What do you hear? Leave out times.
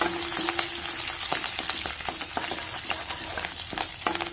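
Curry leaves, dried red chillies and seeds sizzling in hot oil in a steel kadai as a tempering, with a steel ladle scraping and clicking against the pan as it stirs.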